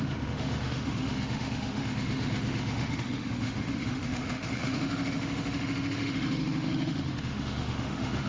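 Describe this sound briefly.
Custom 1970 Chevrolet Chevelle SS convertible's engine idling steadily, its pitch lifting briefly a few times with light throttle.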